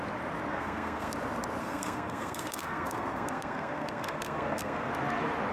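Steady hum of city traffic, with scattered faint clicks.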